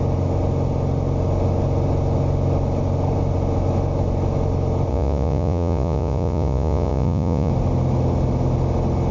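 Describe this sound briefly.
Piper Arrow's four-cylinder Lycoming engine and propeller droning steadily in flight, a low, even hum.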